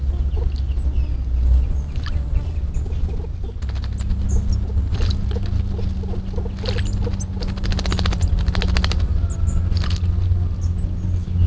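Creamy-bellied thrush bathing in a small shallow pool, splashing and flicking its wings in the water in patters and quick bursts, the busiest run about six and a half to eight and a half seconds in. Faint high bird chirps come and go over a steady low hum.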